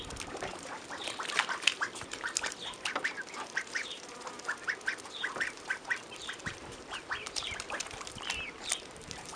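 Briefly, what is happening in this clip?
Ducks and young geese making short, soft quacks and calls while they dabble with their bills in a shallow muddy puddle, with scattered small wet clicks and splashes.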